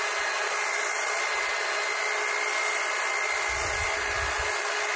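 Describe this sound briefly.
Corded electric long-reach hedge trimmer running steadily, a motor whine with the buzz of its reciprocating blades.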